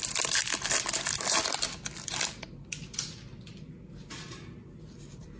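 Crinkling and crackling of a foil trading-card pack wrapper and cards being handled, dense for about two and a half seconds, then only a few faint rustles.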